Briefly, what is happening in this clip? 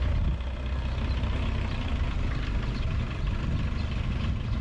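Diesel engine running steadily and loud.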